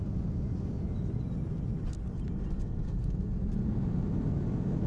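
Airliner cabin noise during landing: a steady low rumble of engines, airflow and runway, heard from a window seat over the wing as the plane touches down and rolls out with its spoilers raised. A few faint clicks come near the middle, and the rumble grows slightly louder towards the end.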